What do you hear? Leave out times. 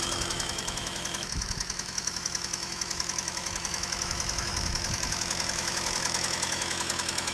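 Babetta 207 moped's 50 cc single-cylinder two-stroke engine running steadily up close.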